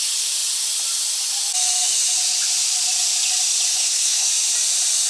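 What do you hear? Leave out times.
Steady high-pitched outdoor hiss that changes abruptly several times.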